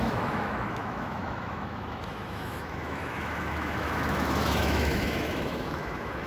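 Cars passing close by, the engine and tyre noise swelling and fading twice: loudest at the very start and again about five seconds in.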